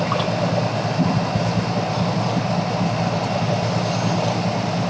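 Window air conditioner running with a steady hum.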